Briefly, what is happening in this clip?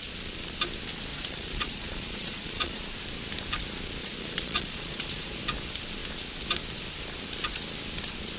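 Steady crackling hiss with frequent small clicks, unchanging throughout.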